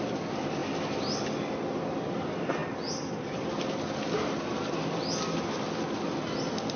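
A bird gives a short, high, rising chirp four times, about every one and a half seconds, over steady background noise.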